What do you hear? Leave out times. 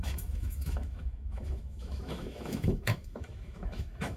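Footsteps at a walking pace, with rustle and knocks from handling the recording phone, over a low steady hum.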